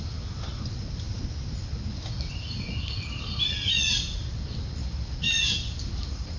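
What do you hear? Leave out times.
Small birds chirping.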